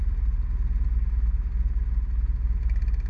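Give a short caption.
Quad engines idle with a steady low hum.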